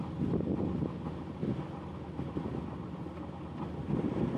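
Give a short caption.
An off-road vehicle's engine running as it drives along a rough, sandy dirt trail, with the body rattling and knocking over the bumps. The engine note shifts with the throttle.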